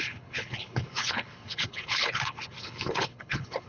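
Paper rustling and sliding in short, irregular bursts as loose sheets, tags and card are handled and tucked into a paper pocket of a handmade junk journal.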